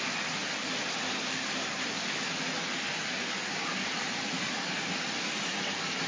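Steady, even hiss of aquarium filters and circulating water.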